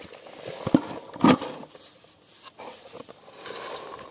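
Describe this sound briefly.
Blueberries, leaves and twigs tipped from a wooden berry comb with metal tines into a bucket: an irregular rattling and rustling with scattered clicks as the comb knocks on the bucket.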